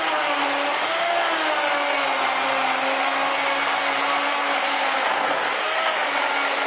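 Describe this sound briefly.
Motor of an electric plate pocket cutter running steadily as it is pushed through the foam core of a structural insulated panel, its pitch wavering slightly as the load changes.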